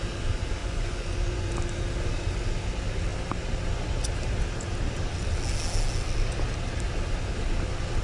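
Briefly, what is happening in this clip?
Steady rush of fast creek water running below a spillway, heaviest in the low end, with a faint steady hum and a few light clicks.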